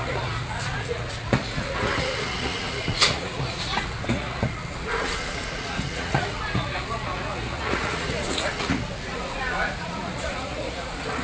第二果菜批發市場, Taipei City - Wholesale
walking in the Fruit and vegetable wholesale market, Traffic Sound
Binaural recordings
27 February, ~07:00